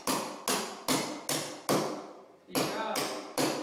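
Hammer blows on a chisel held against a wall, chipping away old mortar, about two to three sharp ringing strikes a second with a short pause around the middle.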